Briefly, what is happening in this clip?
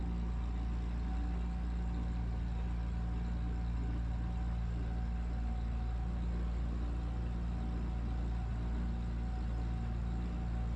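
Engine running steadily at an even speed, with a low, constant hum.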